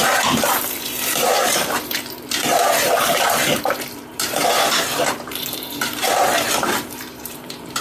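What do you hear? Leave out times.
Hot coconut-oil tempering of shallots and dried red chillies sizzling as it is poured into the cooked beef curry.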